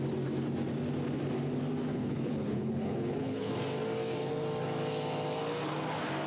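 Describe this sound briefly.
Mud-racing pickup trucks' engines running hard at full throttle, a loud sustained high-revving note.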